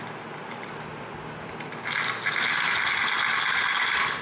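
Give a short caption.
A few light handling clicks.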